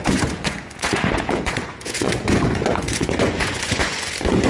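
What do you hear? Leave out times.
Fireworks going off in quick succession: a dense run of sharp bangs and crackles.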